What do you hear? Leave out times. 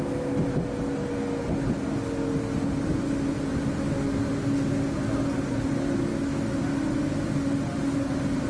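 Tram interior ride noise: steady rolling rumble and a constant electrical hum.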